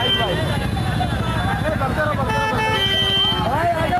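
Vehicle horns honking in two blasts, a short one at the start and a longer one about two and a half seconds in, over shouting voices and the low rumble of vehicles.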